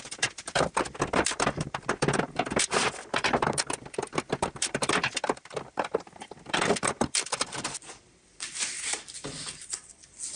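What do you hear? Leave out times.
Hand-tool work on an old wooden drawer: a flat screwdriver prying and scraping at the wood, with many irregular sharp clicks, knocks and taps of metal on wood. The loudest are single knocks.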